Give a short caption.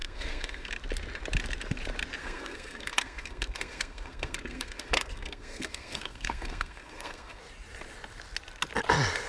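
Knolly Fugitive mountain bike rattling over a rocky trail: tyres crunching on rock and dirt, with irregular clicks and knocks from the chain and frame.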